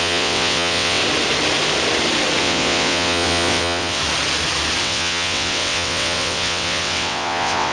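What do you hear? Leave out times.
Water from a fountain's many jets splashing into its basin.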